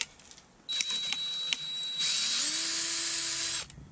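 Handheld electric drill spinning a screwdriver bit to back out screws. It starts about a second in, gets louder and rises in pitch partway through, then stops short shortly before the end.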